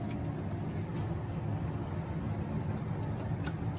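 Steady low rumble of kitchen machinery or a burner, with a few faint wet squelches from hands kneading marinated chicken pieces in a large metal pot.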